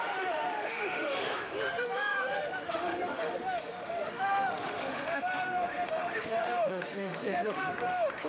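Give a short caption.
Overlapping voices of several spectators talking and calling out at once, a steady chatter in which no single speaker stands out.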